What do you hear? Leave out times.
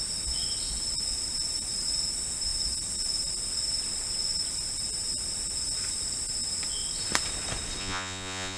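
Cicadas singing.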